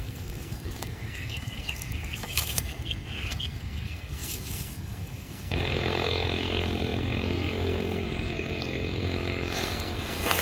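Short rustles and crackles of dry straw mulch being handled over a low rumble; about halfway through, a steady buzzing drone with a constant pitch starts abruptly and carries on to the end.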